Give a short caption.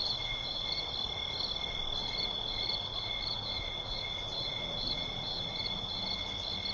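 Night ambience of crickets chirping.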